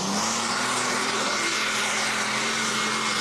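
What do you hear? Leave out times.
Alcohol-fueled New Holland super stock pulling tractor's engine running steadily at the line.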